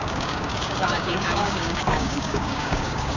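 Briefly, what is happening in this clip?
Press-scrum commotion: overlapping, indistinct voices over jostling and handling noise.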